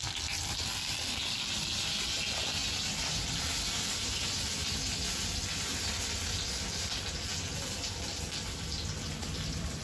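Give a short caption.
Onion and chillies sizzling in hot oil in an iron kadhai: a steady frying hiss that slowly grows fainter, with a few faint clicks.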